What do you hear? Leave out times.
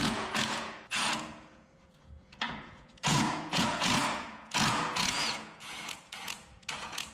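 Hand tools working on metal fasteners during removal of a forklift's fuel tank: repeated short bursts of rapid metallic clicking and knocking, with pauses between them.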